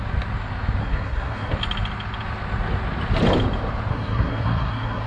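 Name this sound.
tractor engine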